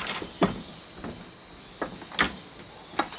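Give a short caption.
Antique metal shaper running, its ram stroking back and forth as the tool takes a final cut across a steel plate, with a rapid clatter of metal clicks and knocks.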